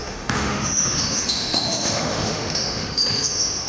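A basketball bouncing on a hardwood gym floor as it is dribbled, with short high squeaks from sneakers on the court as players run and cut.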